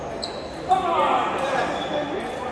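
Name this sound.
table tennis ball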